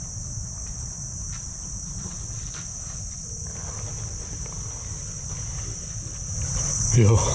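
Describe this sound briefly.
Steady high-pitched insect chorus, crickets and similar night insects, droning on without a break.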